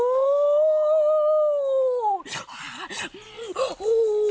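A long howling animal call that rises, holds for about two seconds and then falls away, followed by a few short, broken calls of the same voice.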